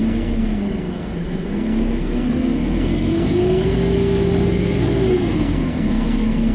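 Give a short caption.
Alexander Dennis Enviro 200 MMC single-deck bus heard from inside the passenger cabin while driving, its engine note rising and falling in pitch several times as the bus speeds up and slows. A faint high whine rises and falls with it.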